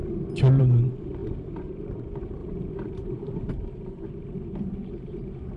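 Steady low rumble of road and traffic noise, with one short spoken word about half a second in.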